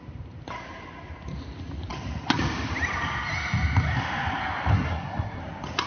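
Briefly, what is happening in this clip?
Badminton doubles play: sharp racket strikes on the shuttlecock and footfalls on the court mat, with players' voices at several points.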